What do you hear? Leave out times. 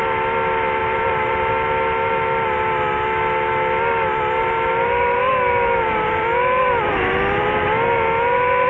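Quadcopter drone's propellers whining at a steady pitch, several rotors at slightly different speeds.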